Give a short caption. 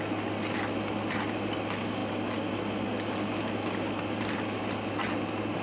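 Steady room hum with a few faint, short clicks scattered through it.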